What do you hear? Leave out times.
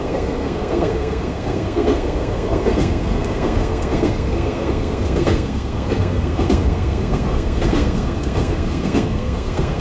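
A JR Kyushu KiHa 40 8000-series diesel railcar, re-engined with a Komatsu diesel, running along the line.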